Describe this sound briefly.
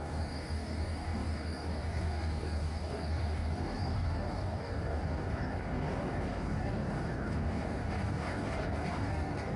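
Diesel freight locomotives rolling by with their train: a deep, steady engine drone over a rumbling roll, with thin, high wheel squeal from the rails.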